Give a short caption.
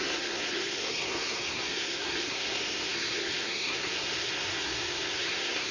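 Plasma torch of a CNC pipe profile cutting machine cutting through a steel pipe: a loud, steady hiss of the cutting arc and its gas jet, unbroken throughout.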